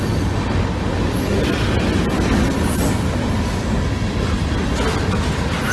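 Freight train boxcars and gondola cars rolling past close at hand: a steady rumble of steel wheels on the rails.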